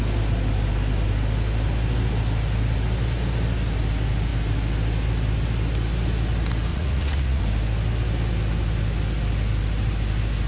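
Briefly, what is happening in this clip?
A vehicle engine running steadily at low, even revs, with a deep continuous hum and a few faint ticks.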